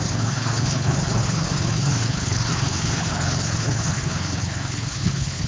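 A steady low rumble of motor vehicle engine noise.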